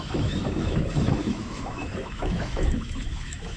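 Wind buffeting the microphone and water lapping around a small boat, a low steady rumble with faint irregular knocks.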